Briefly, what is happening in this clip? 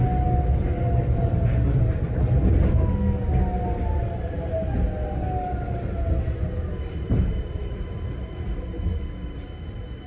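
Rubber-tyred automated guideway train running with a steady low rumble.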